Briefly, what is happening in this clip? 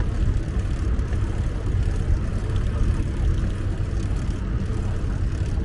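A continuous low rumble of road and traffic noise heard from a moving bicycle.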